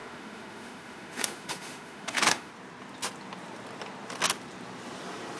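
Brown paper bag crinkling in five or so short crackles, the loudest about halfway through, as scraps of meat and fish are dropped into it, over a steady background hiss.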